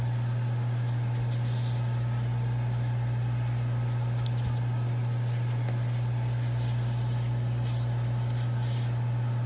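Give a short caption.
A steady low hum throughout, with faint crackling and soft clicks of thin filo pastry sheets being handled and folded into triangles on a countertop.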